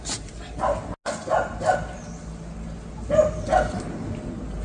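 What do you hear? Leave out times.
A dog barking in short, separate barks, a few in quick succession with pauses between them.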